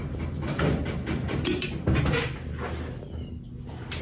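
Hands handling and turning an insulated stainless steel bottle, with rubbing and handling noise and two sharp knocks or clicks about half a second apart near the middle.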